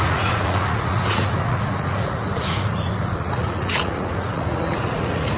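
Field insects, crickets, chirring steadily in high thin tones over a faint low hum, with two sharp clicks about a second and a half and about three and a half seconds in.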